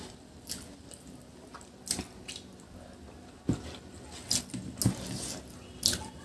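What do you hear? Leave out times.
Eating rice by hand: fingers squishing rice mixed with kochu saag against the plate, and chewing, with a dozen or so irregular sharp clicks.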